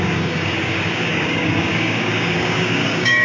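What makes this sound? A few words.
traffic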